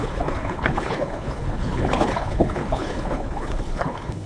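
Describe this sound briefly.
Choppy lake water splashing and slapping against a kayak as it moves through waves, with wind buffeting the microphone.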